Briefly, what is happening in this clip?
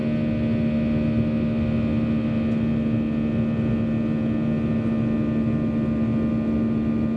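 Jet engines of a Boeing 737-800 (CFM56-7B turbofans) heard inside the passenger cabin: a steady drone with several held tones that neither rise nor fall.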